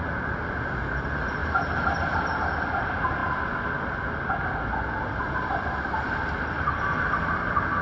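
Street ambience of a busy city intersection in the rain: cars crossing on the wet road over a steady hiss, with short faint chirps scattered through it.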